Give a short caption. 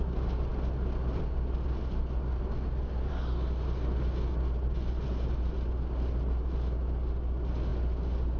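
Steady road and engine noise of a moving car, heard from inside the cabin, dominated by a heavy low rumble.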